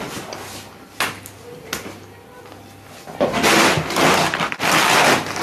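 A person getting up from a table and moving about: a few light knocks at first, then louder bursts of rustling and shuffling in the second half.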